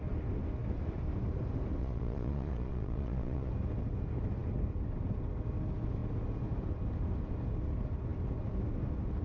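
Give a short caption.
Fountain 42 Lightning offshore powerboat running at high speed across choppy water, heard from on board: a steady, loud engine drone mixed with wind buffeting the microphone and water rushing past the hull.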